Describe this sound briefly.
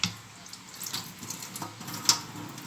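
Raw meat being rinsed and squeezed by hand in a metal pan at a kitchen sink: wet squishing and splashing with scattered clicks. One louder knock of the pan comes late on.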